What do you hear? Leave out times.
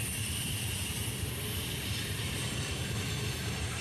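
Train rolling past: a steady low rumble of wheels on rail, with a faint, steady high-pitched wheel squeal over it.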